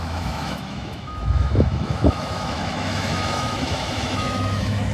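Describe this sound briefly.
Reversing alarm of a heavy work machine.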